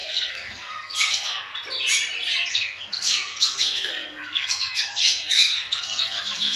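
Cockatiels chirping and squawking in a rapid, overlapping chatter of short high calls. A low thump near the end.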